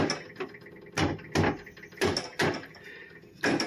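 Sharp metallic knocks, about eight in pairs roughly once a second, as a compression fitting is forced by hand onto the cut end of an aluminium fuel line. The fitting is sticking because the line's end was not deburred.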